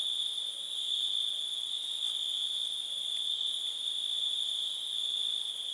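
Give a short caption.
A chorus of crickets singing at night: a steady, unbroken high-pitched trill that does not pause.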